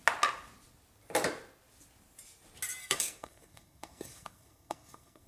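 Plastic dough-box lids and bowls being handled and set down on a stone countertop: a handful of sharp clacks and light knocks, with a short clattering rattle about three seconds in.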